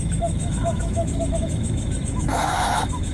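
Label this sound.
mouth spray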